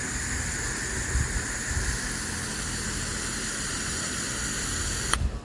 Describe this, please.
Sound effects > Objects / House appliances
WATRSpray-Samsung Galaxy Smartphone, MCU Water Hose, Shower Mode Nicholas Judy TDC
A water hose spraying in shower mode.
hose, Phone-recording